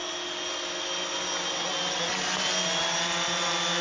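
IdeaFly Mars 350 quadcopter's newly fitted motors and propellers humming steadily in a hover, growing gradually louder as it is flown closer.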